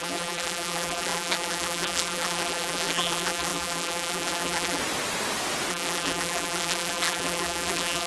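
Steady outdoor background hiss with no distinct source, broken by a few faint, brief ticks.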